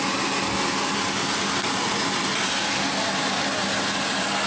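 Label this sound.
car engine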